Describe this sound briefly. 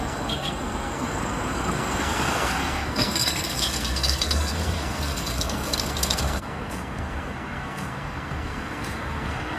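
Street traffic: cars and other road vehicles passing with a steady rumble of engines and tyres.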